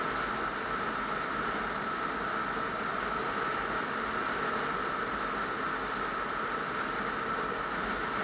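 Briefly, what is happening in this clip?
Steady running noise of a vehicle cruising at constant speed on a highway: engine drone mixed with wind and tyre noise, with a steady whine held at one pitch.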